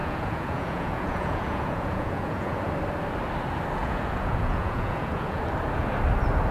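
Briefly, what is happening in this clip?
Steady outdoor background noise: a distant low rumble under an even hiss, with no distinct events.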